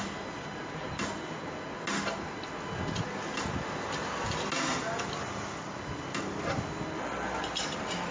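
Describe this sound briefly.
A metal hand tool clicking and clinking against the copper charging line on a refrigerator compressor as the line is cut: about five sharp metallic clicks with smaller ticks between.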